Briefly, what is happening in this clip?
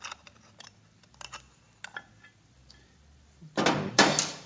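Small screws and a metal cover being taken off a Monarch 10EE lathe apron with a screwdriver: light metallic clicks.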